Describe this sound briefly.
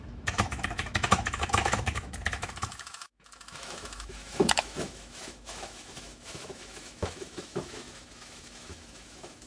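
Fast typing on a retro typewriter-style keyboard with round keycaps: a steady stream of crisp key clicks.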